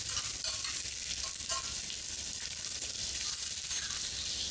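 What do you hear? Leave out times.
Sendai beef chateaubriand sizzling on a hot teppan griddle.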